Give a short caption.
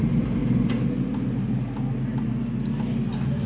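A steady low rumble, with a few sharp metal clicks from a screwdriver on the microwave magnetron's mounting screws and sheet-metal housing.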